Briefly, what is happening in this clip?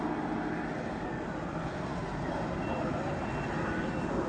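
Radio-controlled model construction machinery running: a steady mechanical hum with motor whine that rises and falls in pitch as the model crawler bulldozer drives and pushes soil.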